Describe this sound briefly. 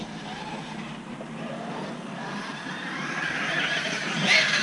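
Arrma Talion 6S electric RC truggy driving over muddy grass, its brushless motor whining as the throttle rises and falls.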